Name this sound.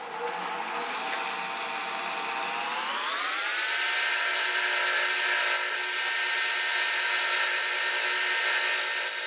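wood lathe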